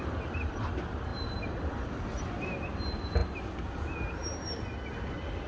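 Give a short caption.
Escalator running with a steady low rumble.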